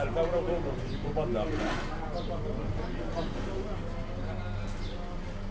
Pjazza Indipendenza, Victoria, Malta - street cafe ambience
street cafe, Pjazza Indipendenza, Victoria, Malta, people talking, a truck collects glass for recycling, quite rare in Malta. But this is Gozo.
(SD702, DPA4060)
4 April, ~16:00